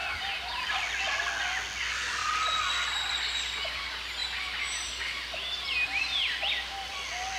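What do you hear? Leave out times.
A dense chorus of birds calling: many short chirps and whistles overlapping, with a few high trills now and then.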